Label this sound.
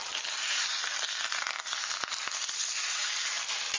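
frying steak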